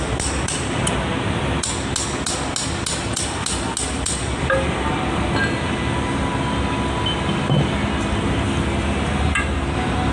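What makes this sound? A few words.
metal tapping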